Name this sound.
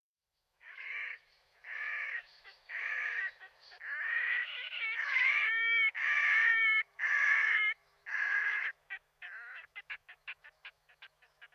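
grebe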